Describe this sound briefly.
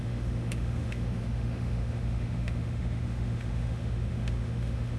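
A steady low hum with light, scattered clicks and taps of clear plastic tank parts being handled and pressed together.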